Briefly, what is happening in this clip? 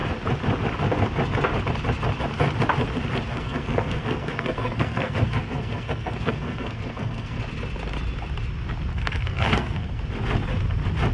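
Charcoal being poured from a bag into a metal grill: a steady dense clatter of many small pieces landing.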